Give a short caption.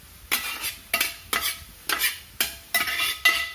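A metal spoon stirring onions being sautéed in a pan, scraping and clinking against the pan.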